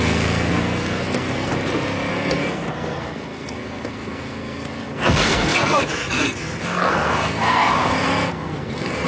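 Car engine running over a hiss of heavy rain. About five seconds in, a sudden loud crash hits the car, followed by further thuds and breaking sounds.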